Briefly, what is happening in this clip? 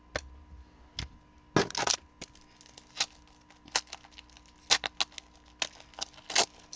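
Football-card packs and cards being handled: a foil pack wrapper torn and crinkled.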